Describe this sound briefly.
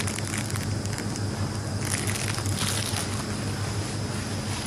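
Packaging being crinkled and rustled in the hands in three bursts, over a steady low hum.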